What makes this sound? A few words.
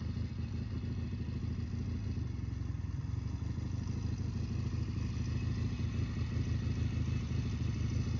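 motorcycle engine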